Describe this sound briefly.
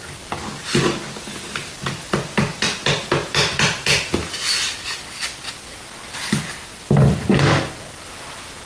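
Wooden stop block parts being handled and fitted together by hand: scattered clicks, taps and knocks of wood on wood.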